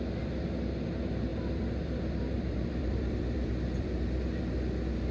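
Diesel engine of a JCB backhoe loader running steadily, a constant low drone.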